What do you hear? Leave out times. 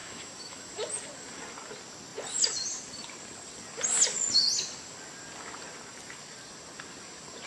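Giant otters calling while feeding over a steady high drone of rainforest insects.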